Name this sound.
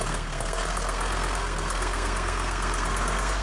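tractor engine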